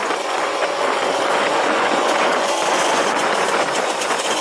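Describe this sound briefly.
Vespa VBB's 150 cc two-stroke single-cylinder engine pulling away and accelerating, its pitch rising and dropping back several times through the gear changes, with wind rushing over the microphone.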